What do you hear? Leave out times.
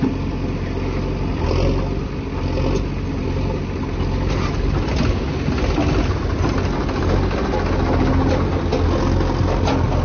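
The four-cylinder diesel engine of a JCB 3DX backhoe loader running steadily under load as the backhoe digs soil and swings to dump it, with scattered knocks and clatter from the bucket and falling earth.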